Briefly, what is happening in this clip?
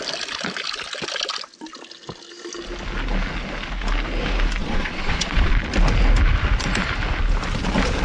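Mountain bike riding down a rough dirt and rock trail: steady tyre noise with many sharp rattling clicks from the bike.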